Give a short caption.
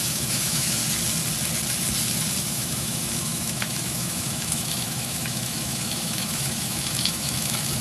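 Onion, green pepper and char siu sizzling steadily in hot oil in an iron wok as they stir-fry, turned now and then with a silicone spatula, with a few light scrapes.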